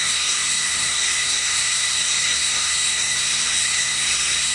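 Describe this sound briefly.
DeWalt cordless impact driver hammering steadily under load as it drives a long lag screw into a wooden stump.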